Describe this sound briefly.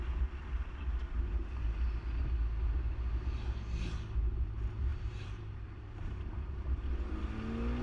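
Ford Focus ST being driven at speed, heard from a camera mounted low on the outside of the car: a heavy, steady rumble of wind on the microphone and road roar over the engine.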